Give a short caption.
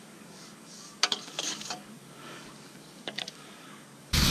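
Aerosol can of hairspray spraying into the combustion chamber of a PVC orange cannon, loading it with fuel for firing.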